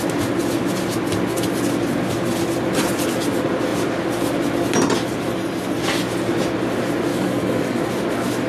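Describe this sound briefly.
Commercial kitchen sound: a steady hum of kitchen equipment with scattered clinks and knocks of pans and utensils.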